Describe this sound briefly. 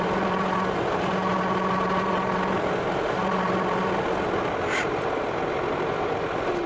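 Metal lathe running and taking a taper cut on a metal bar.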